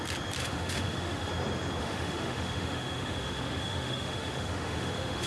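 Docked car ferry's engines running with a steady low rumble and a faint, steady high whine. A quick run of sharp metallic clicks comes near the start and another near the end.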